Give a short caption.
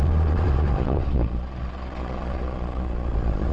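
Four-wheel-drive vehicle towing a trailer, its engine running steadily as it drives along a sandy dirt track, with a few knocks and rattles over bumps.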